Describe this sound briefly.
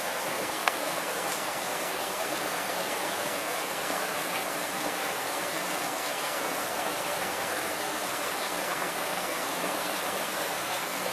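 Steady rushing noise of running water, unchanging throughout.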